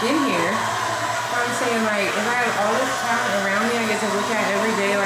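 An electric barbering tool's motor running steadily, with indistinct voices behind it.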